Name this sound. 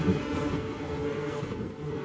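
freight train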